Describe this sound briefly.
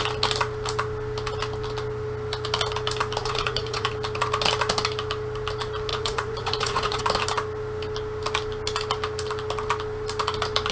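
Typing on a computer keyboard.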